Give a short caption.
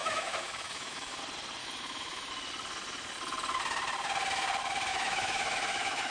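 Cordless drill running a 1¼-inch hole saw that cuts into the two-layer sheet-metal lid of an ammo box.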